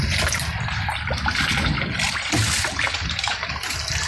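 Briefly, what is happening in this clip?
Water trickling steadily, with scattered small splashes and clicks.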